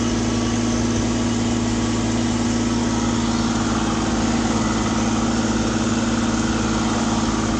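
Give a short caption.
Kubota WG750 three-cylinder gas engine of a Prochem Apex carpet-cleaning extractor running at a constant speed, driving the vacuum, heat and pressure pump; a loud, steady hum with no change in pitch.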